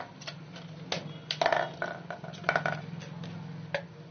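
Thin plastic water bottle handled and turned in the hand: irregular clicks, crackles and light knocks of the plastic, over a steady low hum.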